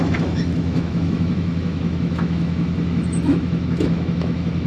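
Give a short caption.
Dump truck engine running steadily.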